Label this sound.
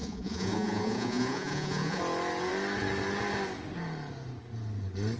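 car engine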